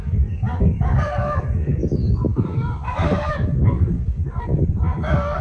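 Chickens clucking, a short call every second or so, over a steady low rumble.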